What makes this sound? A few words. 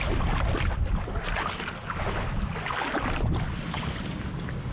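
wind and water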